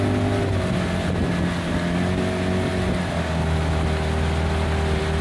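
A motorboat engine running steadily, its pitch shifting slightly a couple of times.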